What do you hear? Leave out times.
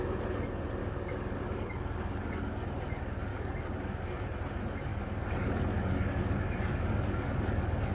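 Tractor diesel engine running steadily under load, driving a borewell drilling rig and its pump through the shaft, with scattered clicks and knocks from the rig's machinery.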